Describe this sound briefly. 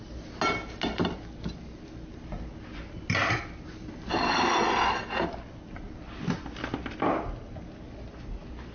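Intermittent kitchen clatter: a Power XL air fryer's basket handled and chicken leg quarters served onto a glass plate, with clinks of utensils on dishes. Scattered single clicks.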